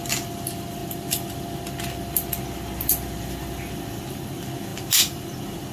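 Wooden chopsticks clicking, light scattered ticks with one sharp click about four and a half seconds in.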